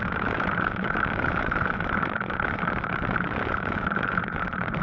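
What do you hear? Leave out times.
Steady running sound of a Gazelle Paris C7 e-bike being ridden: an unbroken hum with a constant mid-pitched whine over an even rushing noise, holding level throughout.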